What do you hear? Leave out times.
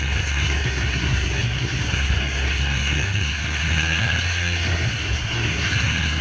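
Parajet V3 paramotor's two-stroke engine and propeller running steadily in flight, its pitch shifting slightly now and then. The engine has just been rebuilt and tuned and is running well.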